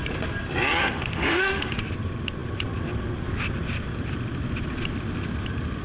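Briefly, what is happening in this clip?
Yamaha Zuma 125 scooter riding slowly, its small single-cylinder engine running steadily amid other motorcycle engines.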